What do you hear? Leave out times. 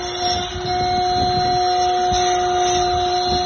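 CNC router spindle running with a steady whine while its cutter carves into a wooden tube turning on the rotary axis, with irregular cutting noise beneath.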